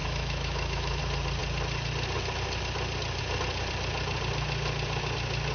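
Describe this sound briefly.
1956 Triumph TR3's four-cylinder engine idling steadily with a knock, which the owner is puzzling over.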